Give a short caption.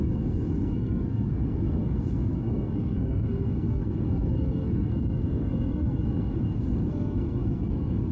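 Steady low rumble of a jet airliner's engines and rushing air heard inside the passenger cabin during the climb after takeoff, with a faint thin whine held steady above it.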